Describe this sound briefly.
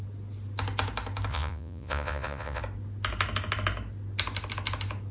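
Typing on an Akko SPR75 spring-mounted mechanical keyboard with lubed Wuque Studio Morandi switches, an FR4 plate and ABS doubleshot MDA-profile keycaps.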